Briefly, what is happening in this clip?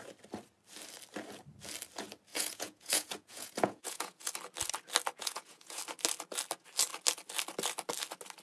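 Slime being pressed, pulled and squeezed by hand, with dense, fast crackling and popping.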